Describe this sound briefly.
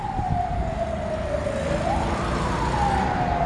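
Fire engine sirens.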